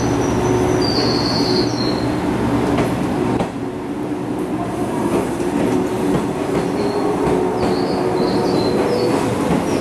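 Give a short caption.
A JR 115 series 3000 subseries electric multiple unit pulls out of the station, its traction motors whining in a slowly rising tone as it gathers speed.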